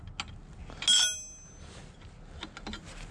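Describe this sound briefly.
Ratchet clicking in short runs as it works the bolts of a pulley puller, drawing a pulley off an engine shaft, with sharp metal clanks.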